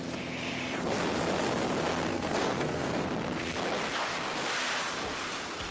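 Rushing wind buffeting the microphone at the open door of a small skydiving aircraft, a dense roar that swells about half a second in.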